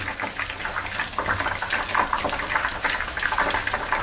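Batter-coated cabbage rolls deep-frying in hot oil in a wok: a steady bubbling sizzle with many small crackles.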